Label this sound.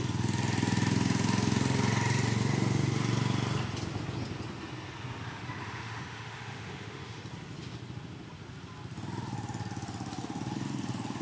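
engine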